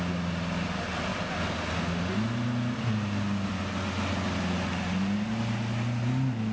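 Lamborghini Aventador Roadster's V12 engine idling steadily, its pitch rising a little a couple of times.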